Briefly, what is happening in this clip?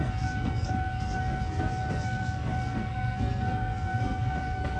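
KRL commuter electric train rolling through a level crossing at close range: a continuous low rumble, with wheels clacking over the rail joints. A steady high tone sounds throughout.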